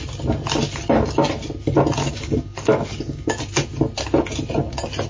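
Silicone-tipped kitchen tongs tossing raw potato wedges in a glass bowl: irregular knocks and clinks of the tongs and potato pieces against the glass, the loudest about half a second in.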